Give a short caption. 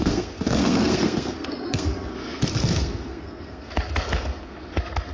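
Fireworks.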